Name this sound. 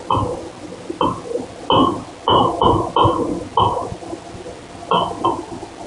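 writing on board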